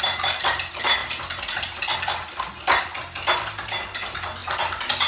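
Raw eggs being beaten with a metal spoon in a glass bowl: rapid, repeated clinks of the spoon against the glass, with the slosh of the beaten egg.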